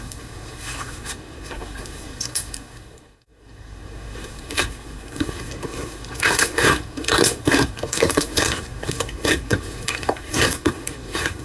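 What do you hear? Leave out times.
Soft pink slime being pressed, kneaded and stretched by hand, giving sticky clicks, crackles and small pops.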